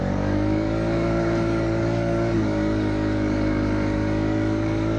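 Polaris four-wheeler engine held at high, steady revs while its wheels spin out in deep snow without traction. The pitch dips slightly about two and a half seconds in.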